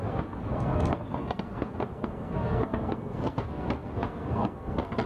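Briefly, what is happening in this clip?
Aerial firework shells bursting in a dense, continuous barrage of bangs with no pauses.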